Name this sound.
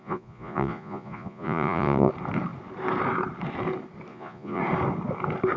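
kayak paddle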